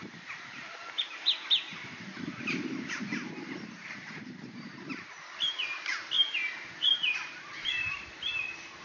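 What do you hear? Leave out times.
Birds chirping: series of short, high, quick notes coming in bursts.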